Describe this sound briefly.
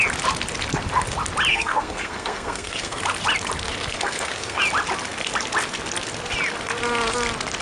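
Domestic ducks dabbling in a shallow muddy puddle: many small quiet clicks and splashes of bills working the water and mud, with occasional short duck calls.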